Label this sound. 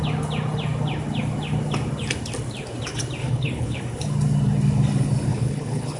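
bird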